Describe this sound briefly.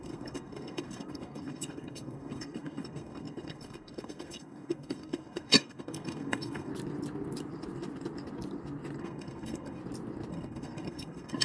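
Chewing of stir-fried rice noodles and cabbage.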